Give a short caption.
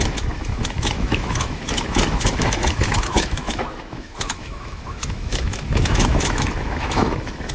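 Mountain bike riding down a rough dirt trail.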